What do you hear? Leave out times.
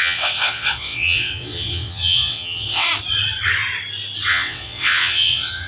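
Common hill mynas calling: a run of short chirps and whistles.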